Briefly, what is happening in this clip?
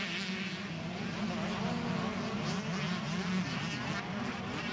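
Several 125 cc two-stroke motocross bikes racing, their engines revving hard and dropping back through the gears, with many engine pitches rising and falling over one another.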